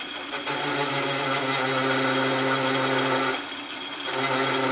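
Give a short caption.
Metal lathe running while a grooving tool cuts a snap ring groove in a long slender axle rod held in a collet chuck.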